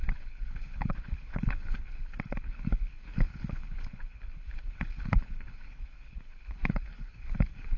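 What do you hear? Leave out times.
Mountain bike ridden fast down a rough dirt forest trail, heard from a camera on the rider: wind rumble on the microphone with frequent knocks and rattles as the bike hits bumps.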